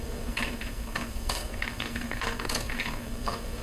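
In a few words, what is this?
computer mouse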